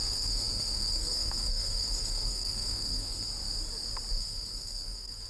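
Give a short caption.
Steady, high-pitched insect drone.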